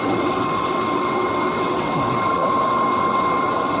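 Steady rushing of water pouring and circulating in a shallow seafood holding tank, with a constant high-pitched whine over it.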